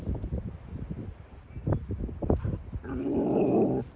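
Great Pyrenees–poodle mix dog scuffling in the grass, then, about two and a half seconds in, a low, rough dog vocalisation lasting about a second that stops abruptly.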